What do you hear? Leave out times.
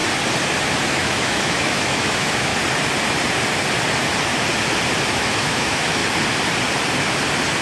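Waterfall pouring over rock cascades.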